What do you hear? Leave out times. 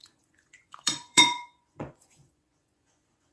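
Metal kitchen tongs clinking against a glass bowl while tossing raw chicken in marinade: irregular sharp clinks, a few of them ringing briefly.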